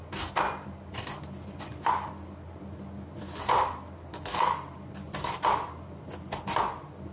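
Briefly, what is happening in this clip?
Hollow-edge santoku knife slicing a red onion on a cutting board.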